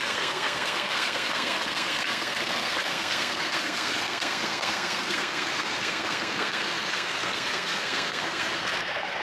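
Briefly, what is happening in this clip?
Water of a small rocky stream.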